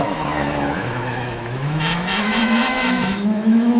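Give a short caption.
Toyota Yaris WRC rally cars' turbocharged four-cylinder engines at full throttle, revving up through the gears and dropping at each shift or lift over several passes, with a few short crackles.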